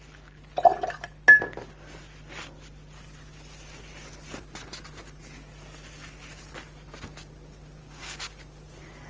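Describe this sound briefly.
Crumpled paper towel dabbing and rustling against damp watercolour paper, lifting wet paint to soften the background; faint, scattered soft rustles.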